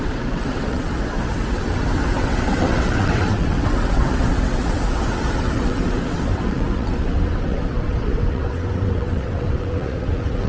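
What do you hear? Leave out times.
City road traffic on a wet street.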